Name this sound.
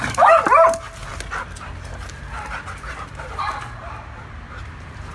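dog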